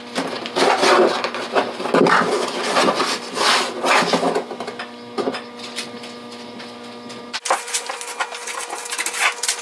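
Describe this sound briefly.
Hands rubbing and scraping against plywood in uneven strokes while working screen mesh into a plywood boat outrigger, broken by abrupt cuts between short stretches of work.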